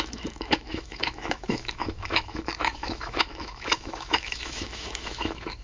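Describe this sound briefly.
A person chewing and biting thin-crust pizza, with a steady run of crisp crunches and chewing clicks.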